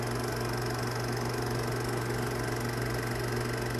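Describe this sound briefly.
Steady hum and whir of a film projector's motor running, unchanging throughout.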